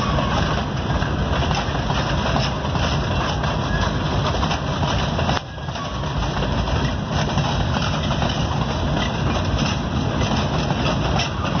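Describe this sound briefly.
Empty open-top hopper cars of a freight train rolling past, a steady din of steel wheels on the rails.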